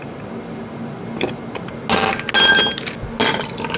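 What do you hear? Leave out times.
Kitchen sounds of making iced tea.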